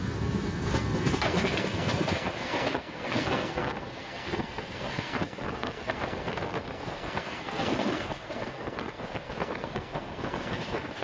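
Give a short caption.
Running noise of an Indian Railways express train at speed, heard at an open coach door: a steady rush of wind and wheels with irregular clacks over the rail joints.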